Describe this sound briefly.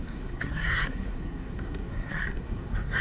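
Chainsaw chain being hand-filed with a PFERD Chain Sharp CS-X filing guide.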